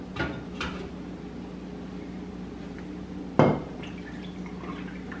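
Water poured from a glass measuring cup into a bowl of sugar, with a sharp clink of the cup against the bowl just before the pour and two lighter clinks of dishes about half a second and half a second in. A low steady hum runs underneath.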